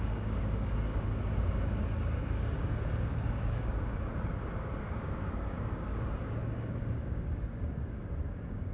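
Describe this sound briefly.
Steady road noise inside a moving car.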